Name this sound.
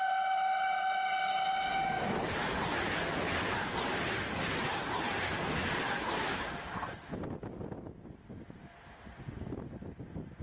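train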